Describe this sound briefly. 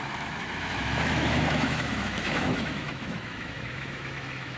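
Ford pickup truck's engine revving up and down in three bursts.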